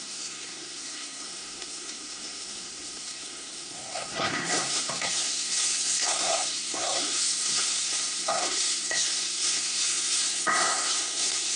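Onion, green pepper and garlic sizzling in oil in a cast iron skillet. About four seconds in, a wooden spatula starts stirring them: the sizzle grows louder, with scrapes and knocks of the spatula against the pan.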